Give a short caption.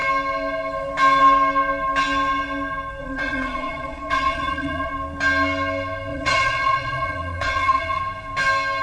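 A swinging bronze church bell, the sixth bell of a six-bell peal, rung alone.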